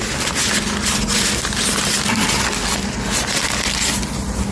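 Fresh banana leaves rustling and crinkling as they are folded and squeezed by hand into a bundle, with a single sharp click near the end.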